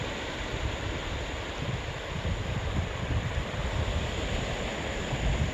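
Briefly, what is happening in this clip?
Small waves breaking and washing up a sandy shore.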